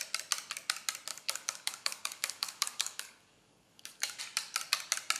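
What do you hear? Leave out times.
A metal utensil beating a seasoned raw egg in a small stainless steel bowl.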